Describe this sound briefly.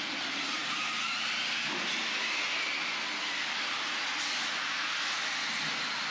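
Several radio-controlled cars racing on concrete, their motors whining up and down in pitch with the throttle over a steady hiss.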